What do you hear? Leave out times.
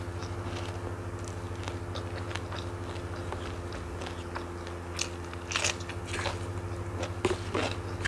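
Close-miked chewing and wet mouth clicks of someone eating nasi lemak rice and noodles by hand.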